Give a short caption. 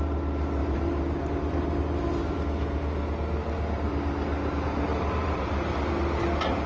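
Kobelco SK120-1 excavator's diesel engine running steadily as it works, with four sharp clanks over the steady drone.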